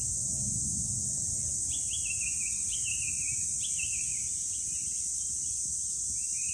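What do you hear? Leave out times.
Forest ambience: a steady high insect chorus with songbirds chirping in short phrases throughout, over a low rumble.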